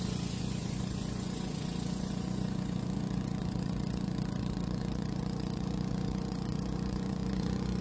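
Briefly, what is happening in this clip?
Small boat engine running steadily.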